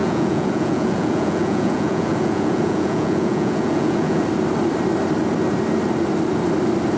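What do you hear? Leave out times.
Steady cabin noise inside a Boeing 747 airliner in flight: an even rush of airflow and engine drone, heaviest in the low range.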